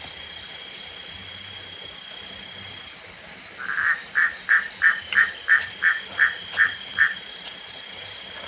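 A frog calling nearby at night: a run of about ten quick croaks over roughly three seconds, starting about halfway through. A faint steady insect trill runs underneath.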